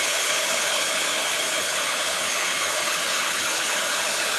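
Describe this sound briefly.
Handheld craft heat gun blowing steadily.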